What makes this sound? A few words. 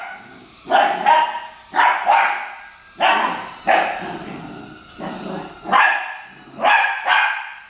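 dog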